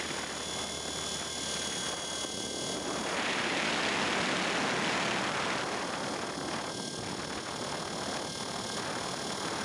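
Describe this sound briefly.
E-flite Blade 400 electric RC helicopter heard from a camera on board: a loud rush of rotor wash and air over the microphone, with a faint high whine from the motor and gears, swelling and easing as the helicopter manoeuvres.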